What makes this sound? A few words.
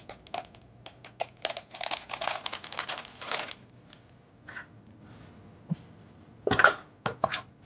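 food handling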